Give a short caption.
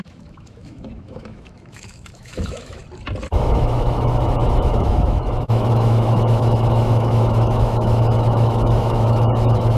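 Irregular rushing noise with scattered knocks.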